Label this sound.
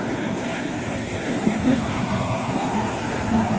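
race car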